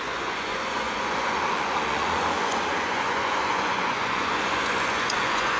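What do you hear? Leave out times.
Road traffic at a street crossing.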